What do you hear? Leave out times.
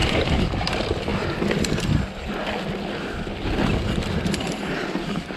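Wind buffeting the microphone while a mountain bike's tyres roll over a dirt and gravel trail, with scattered clicks and rattles from the bike.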